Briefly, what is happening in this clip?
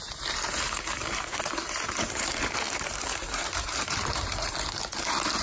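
Thin plastic bag crinkling as it is handled and emptied of Tinopal (optical brightener) powder over a bowl of detergent powder.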